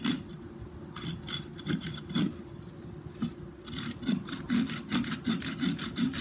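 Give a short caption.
Small hand saw cutting off the protruding end of a wooden axe handle and its wedge, flush with the top of the axe head. A few slow starting strokes.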